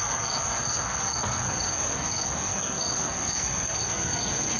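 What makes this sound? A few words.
insects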